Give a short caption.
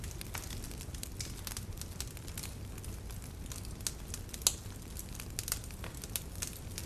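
Small wood campfire crackling, with sharp pops at irregular times.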